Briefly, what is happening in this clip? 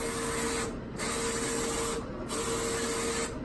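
Roland Hi-Fi Jet wide-format eco-solvent inkjet printer printing.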